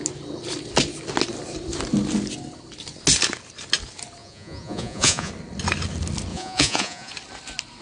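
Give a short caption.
Hoe blade chopping into dry, clumpy earth.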